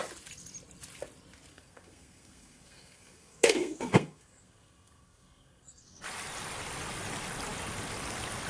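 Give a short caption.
Food sizzling in a frying pan as it is stirred, with the utensil clicking and scraping against the pan.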